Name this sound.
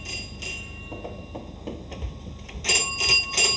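birds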